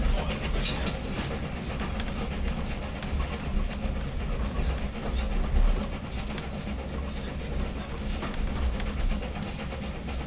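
Railway carriage running along the line, heard from aboard: a steady rumble of wheels on rail with occasional faint clicks.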